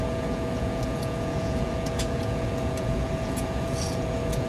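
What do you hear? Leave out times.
Cabin noise of a jet airliner taxiing after landing: a steady low rumble with an even two-note hum from the engines at idle, and a few faint clicks and rattles.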